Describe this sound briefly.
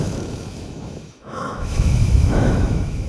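Close-miked human breathing: two heavy, noisy breaths.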